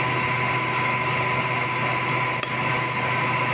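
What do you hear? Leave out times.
A steady, loud hiss and hum with a constant high tone.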